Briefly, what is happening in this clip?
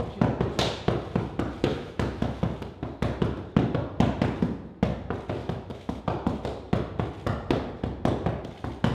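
Boxing pad work.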